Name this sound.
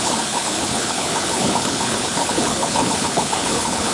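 steam locomotive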